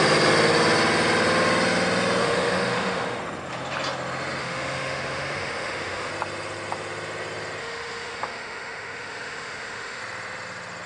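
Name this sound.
truck engine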